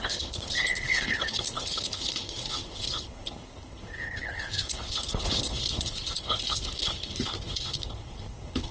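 Stone roller rubbed back and forth over a grinding board, crushing soaked red lentils into a coarse paste: gritty scraping and clicking in two busy spells. A bird chirps briefly a few times in the background.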